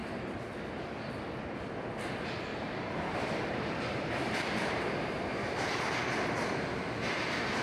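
New York City subway train running through the station on the far track, its sound growing louder about three seconds in.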